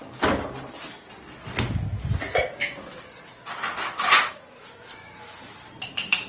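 Scattered clinks, knocks and a short rattle of a metal spoon and containers being handled while ground red pepper is spooned out, with quiet gaps between them.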